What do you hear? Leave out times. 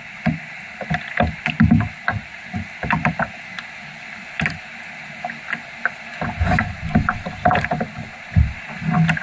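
Small waves lapping and slapping against a plastic sit-on-top kayak's hull, with irregular knocks and low thumps from the boat and gear.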